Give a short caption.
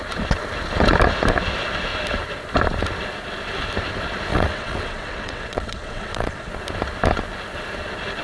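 Mountain bike ridden fast down a dirt trail, heard from a camera on the bike or rider: tyres rolling over dirt and stones, with frequent sharp rattles and knocks from the bike over bumps and a steady rumble of wind on the microphone. The knocking comes in heavier bursts over a few rougher patches.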